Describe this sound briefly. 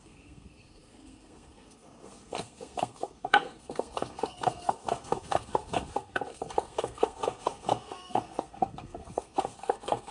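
Cylindrical hand stone rolled back and forth over cotton seeds on a flat native grinding stone: stone-on-stone grinding strokes in a rapid, even rhythm.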